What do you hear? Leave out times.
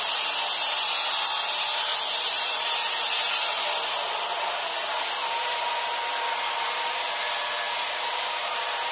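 Power tool running steadily.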